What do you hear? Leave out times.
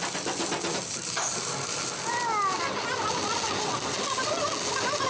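Stick welding on the steel of an excavator bucket: the arc crackles and hisses steadily while a bird chirps in short rising and falling calls.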